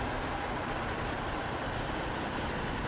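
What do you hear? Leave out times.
Honda PCX 125 scooter's single-cylinder engine running under way, heard from on board with a steady wind and road rush.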